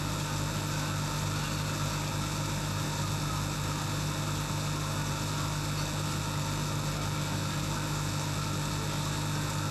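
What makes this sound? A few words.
air pump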